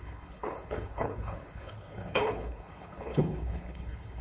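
Black plastic spatula scraping and knocking against a nonstick kadai, a stroke about once a second, as onions and chilli powder are stirred in hot oil. A low steady hum runs underneath.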